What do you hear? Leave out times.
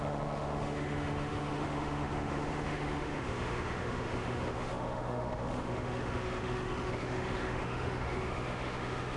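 Motorcycle engine running steadily at cruising speed, heard from the rider's own camera microphone.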